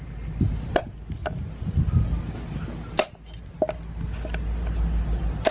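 Cleaver chopping mud crab on a wooden chopping board: sharp cracks of the blade through shell into the board at uneven intervals, three loud and two lighter, with soft handling noise between.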